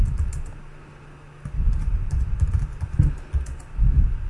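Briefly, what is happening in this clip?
Typing on a computer keyboard: quick runs of keystrokes in two stretches with a short pause between.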